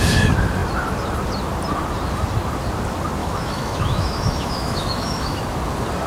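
Outdoor ambience with a steady low rumble and a bird chirping a few times about three and a half seconds in.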